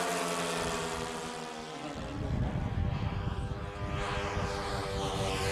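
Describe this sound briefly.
Twin-engine radio-controlled scale model of a Nakajima J1N Gekko flying past, its two propeller engines droning.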